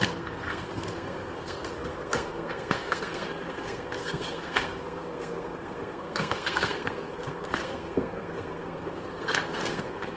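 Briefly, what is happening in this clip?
Vinyl decal backing paper and transfer sheet rustling and crackling in short, irregular bits as they are peeled and pressed against the door by hand, over a steady background hum.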